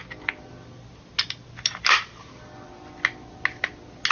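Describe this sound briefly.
Plastic clicks and taps of a Ruger BX-25 magazine's shell halves being fitted back together and pressed closed. Light scattered clicks.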